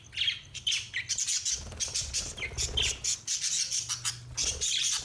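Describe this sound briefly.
A flock of budgerigars chattering: bursts of rapid high chirps and warbles from many birds at once, broken by brief lulls.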